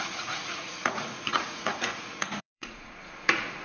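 A spatula scraping and knocking against a non-stick pan as an onion-and-masala curry base is stirred, over a soft steady sizzle. The scrapes come about twice a second, and the sound drops out for a moment past the halfway point.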